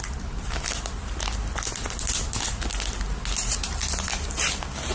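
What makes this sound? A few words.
plastic bag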